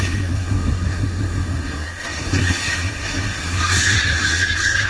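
Sportfishing boat's engines running with a steady low hum, with wind and water noise over it.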